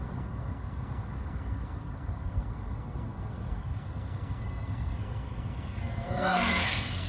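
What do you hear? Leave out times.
FPV racing quadcopter's motors whining, faint and distant for most of the time, over a low steady rumble.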